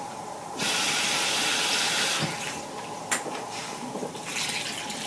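Kitchen faucet running for about a second and a half as a glass measuring cup is filled with water, then a single sharp click, and fainter water pouring into the slow cooker near the end.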